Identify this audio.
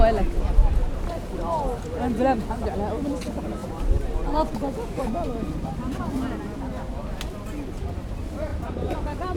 Soundscapes > Urban
LNDN SOUNDS 035
bustling, london, market, neighbourhood